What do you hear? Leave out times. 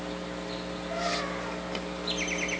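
Steady electrical hum with several fixed tones, with faint scattered clicks and rustles as the cards are handled.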